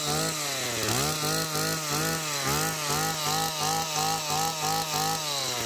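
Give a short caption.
Stihl FS85 brush cutter's small two-stroke engine running at a steady fast idle, set a little high.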